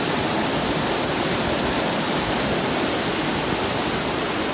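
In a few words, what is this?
stream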